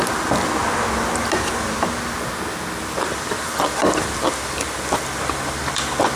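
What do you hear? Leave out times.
Close-up eating sounds of a person eating fried catfish and rice by hand: chewing, lip smacks and soft clicks of fingers and food against the plate, coming irregularly, over a faint steady low hum.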